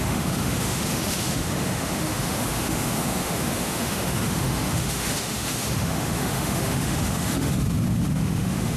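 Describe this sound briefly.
Heavy downpour of rain pouring down steadily, with thunder rumbling underneath.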